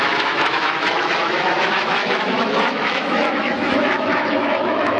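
An IAR 99 Soim jet trainer's Viper turbojet running as the jet flies its display overhead: a loud, steady rushing jet noise.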